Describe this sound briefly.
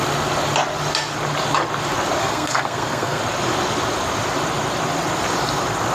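Broth boiling in a wok, a steady bubbling hiss.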